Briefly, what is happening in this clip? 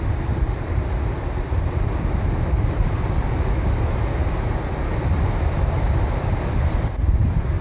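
Ocean surf breaking on a beach, a steady rush of foaming waves with heavy wind rumble on the microphone.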